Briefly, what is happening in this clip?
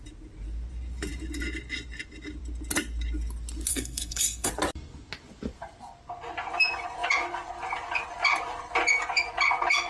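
Small metal clicks and clinks from a toy dragline's pressed-steel bucket and its light chain being handled and rigged.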